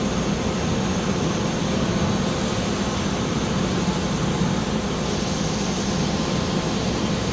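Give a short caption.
Amada FO CO2 laser cutting machine cutting steel plate: a steady, loud rushing noise with a low hum and a faint steady tone.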